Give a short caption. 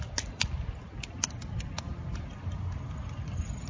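Hands digging and scooping through wet mud, giving a string of short, sharp wet clicks and squelches at irregular intervals over a steady low rumble.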